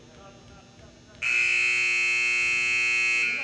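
Gymnasium scoreboard buzzer sounding one loud, steady blast of about two seconds, starting suddenly and then dying away.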